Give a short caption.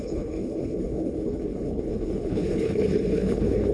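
Freight train rolling slowly through a rail yard during shunting: a steady low rumble of engine and wheels.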